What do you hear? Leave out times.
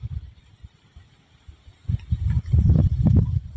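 Wind buffeting the microphone in gusts.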